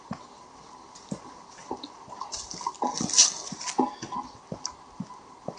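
Footsteps of someone walking, about two steps a second, with a brief louder rustle about two and a half seconds in.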